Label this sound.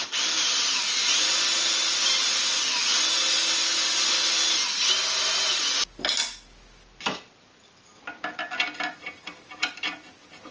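power tool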